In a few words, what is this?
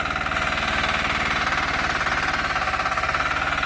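diesel engine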